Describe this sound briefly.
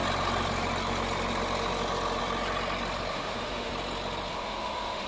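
John Deere 4430's six-cylinder turbocharged diesel engine running steadily.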